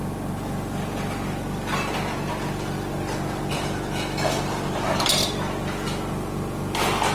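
Metal kitchenware clinking and scraping a handful of times, the sharpest clink about five seconds in, over a steady low hum.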